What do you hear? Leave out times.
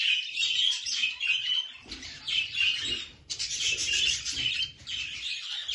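Budgerigars chirping and chattering in a dense, continuous warble, broken by a few short, sudden gaps.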